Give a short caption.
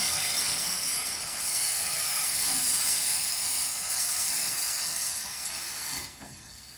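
Steam hissing loudly from a small steam tank locomotive's open cylinder drain cocks as it starts to pull away.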